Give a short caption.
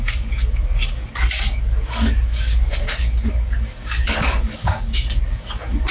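Playing cards being dealt one at a time onto a desk mat: a run of short, sharp clicks and slaps as each card comes off the deck and lands, with the deck being handled between them.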